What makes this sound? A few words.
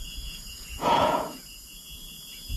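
breath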